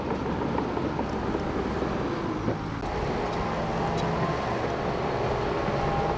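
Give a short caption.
Shantui DH17 crawler bulldozer's diesel engine working steadily, its pitch rising and falling as the blade pushes soil under load.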